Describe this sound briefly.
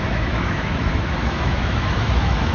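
Steady low rumble of city street traffic, with faint voices in the background.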